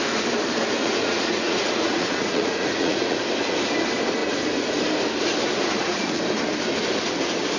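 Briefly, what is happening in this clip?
Freight cars of a long freight train rolling steadily past: steel wheels running on the rails with a continuous rumble and clickety-clack, and a faint steady wheel squeal underneath.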